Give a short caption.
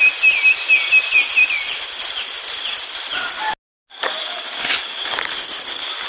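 Outdoor countryside ambience.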